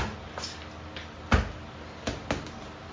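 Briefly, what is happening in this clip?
Boxing-gloved punches and kicks landing on an Everlast heavy bag: a string of sharp thuds at an uneven pace.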